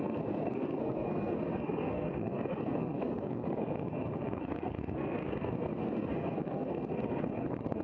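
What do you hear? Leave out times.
Electric bike at full speed: steady wind buffeting the microphone, with the Bafang BBS02 mid-drive motor's steady high whine running through it.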